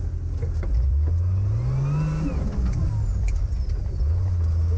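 Turbocharged TB42 straight-six petrol engine of a GQ Nissan Patrol comp truck, heard from inside the cab. The revs climb about a second in, fall back, then pick up again near the end.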